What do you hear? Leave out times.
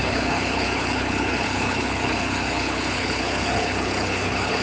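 Industrial fryer line running, its motor-driven mesh conveyors giving a steady machine hum with a constant tone.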